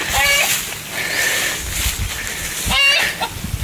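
Two short bird calls, each a quick run of notes, about half a second in and again near three seconds, faint over a low rumble.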